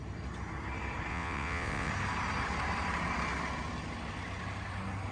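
Gillig BRT city bus running, a steady low engine rumble with a wash of engine and road noise that swells to its loudest about halfway through and then eases off.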